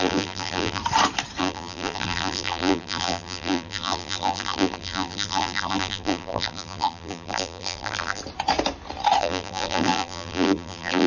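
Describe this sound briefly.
Thin balloon ice being bitten and chewed.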